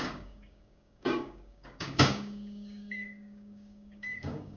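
Kitchen microwave oven being loaded and started. A few clicks and knocks are followed by a loud clack of the door shutting about one and a half seconds in, then two short keypad beeps. The oven then starts heating with a steady hum.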